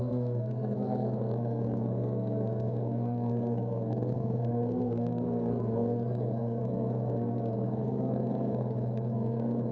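DJI Phantom quadcopter's motors and propellers humming steadily, several pitches wavering slightly as the motors adjust speed, with low wind rumble on the microphone.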